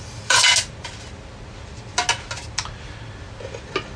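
Thin titanium windscreen sections clinking against a metal pot as they are packed inside it: one ringing metallic clink about half a second in, then a few lighter clicks, and a small tap near the end as the lid is set on.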